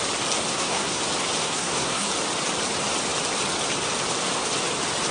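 Heavy rain falling, a steady dense hiss with no let-up.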